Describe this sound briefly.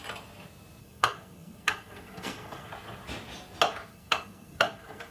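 A spoon clinking and scraping against a small ceramic bowl as dried yeast is stirred into warm water.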